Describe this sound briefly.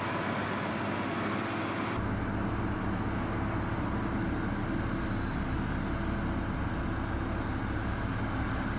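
Heavy diesel engines of a SANY motor grader spreading gravel with its blade and a road roller working close behind, running steadily with a low pulsing rumble.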